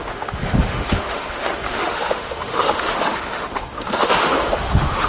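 Wind buffeting an action camera's microphone in uneven low rumbling gusts, with short knocks and rustling from handling as the angler moves over rocks.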